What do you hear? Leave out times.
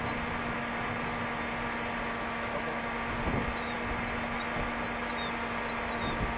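Steady mechanical hum with a low pitch and even overtones, under gusty wind buffeting the microphone.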